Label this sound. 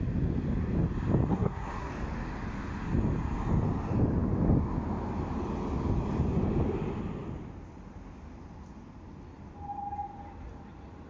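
tram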